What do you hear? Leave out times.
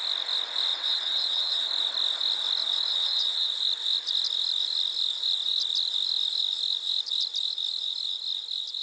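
Crickets trilling in a continuous high-pitched, finely pulsing chorus over a faint rushing background.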